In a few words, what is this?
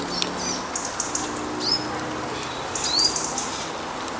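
bird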